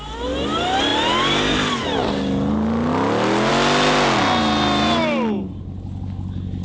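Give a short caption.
Ram TRX's supercharged V8 revving hard as the truck ploughs into deep snow.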